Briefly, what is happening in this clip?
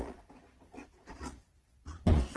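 Handling noise: soft knocks and rubbing as a portable monitor in its folding cover is set down on a table and handled.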